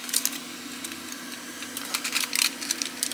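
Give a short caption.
Crumpled aluminium foil crinkling and crackling in irregular bursts as it is pressed around components on a circuit board to mask them from hot air, over a faint steady low hum.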